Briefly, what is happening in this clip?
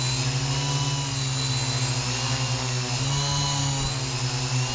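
Q800 quadcopter's electric motors and propellers heard from its onboard camera: a loud, steady buzzing whine made of several pitches that drift up and down independently as the motor speeds are trimmed to hold the hover.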